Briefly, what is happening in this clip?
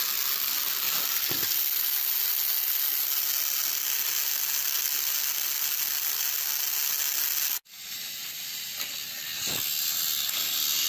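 Battery-powered Plarail toy train engines running on plastic track, their small geared motors whirring with a hissy, clicking rattle as the engines push against each other.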